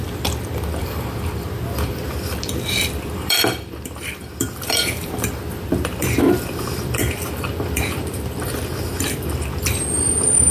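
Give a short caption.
Metal fork clinking and scraping against a glass plate in scattered sharp clicks while noodles are picked up and chewed.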